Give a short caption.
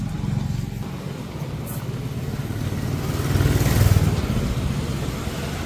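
Street traffic running steadily.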